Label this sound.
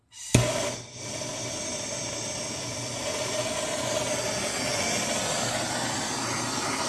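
gas torch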